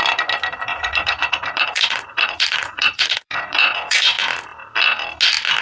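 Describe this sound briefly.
Marbles rolling down a carved wooden serpentine chute: a steady rattle with knocks as they swing around the bends, ending in a run of sharp clicks as they drop out of the chute and strike each other and a plastic toy dump truck.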